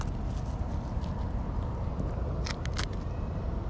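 Light clicks and taps from handling a small FPV cinewhoop drone by hand, over a steady background hiss, with two sharp clicks close together about two and a half seconds in. The drone's motors are not running.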